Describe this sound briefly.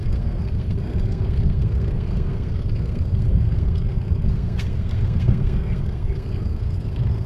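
Low, fluctuating rumble of wind on the microphone and tyres rolling over a concrete path while a bicycle is ridden along.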